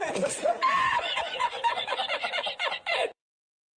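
People laughing and snickering in short vocal bursts, cut off abruptly just after three seconds in.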